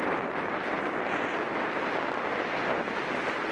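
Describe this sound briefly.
Rushing wind on the microphone mixed with the scrape of a snowboard sliding over groomed corduroy snow.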